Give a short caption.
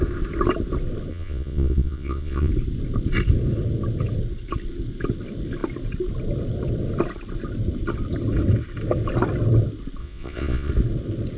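Muffled underwater sound picked up by a submerged camera: a low, uneven rumble of water moving around the housing, with scattered faint clicks and crackles.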